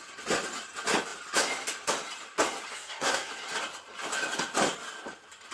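Round wire bird cage being bent and crushed flat on the floor. Its metal wires give repeated sharp crunches and rattles, about two a second.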